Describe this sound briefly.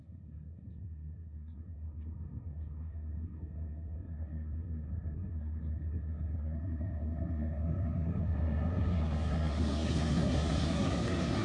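Freight train led by five diesel locomotives (GE ES44DC, ET44C4s, EMD SD70ACe, ES44C4) approaching with a low engine rumble that grows steadily louder.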